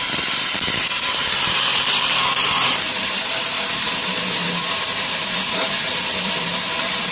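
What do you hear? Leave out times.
Steady hiss of compressed air escaping from the air bearings of a granite coordinate measuring machine.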